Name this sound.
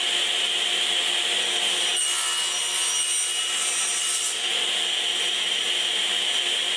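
power tool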